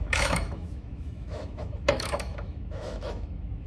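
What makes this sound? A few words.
ratchet wrench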